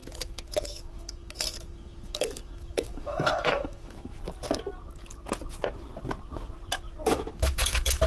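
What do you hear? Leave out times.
Scattered clicks and knocks of a bottle cap, knife and spoon being handled over a clay mortar.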